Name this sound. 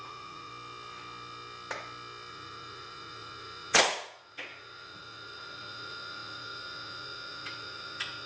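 air rifle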